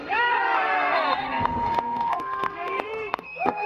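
A sharp crack right at the start, from the shot on goal, then several players shouting and yelling in celebration of the goal, with long held shouts.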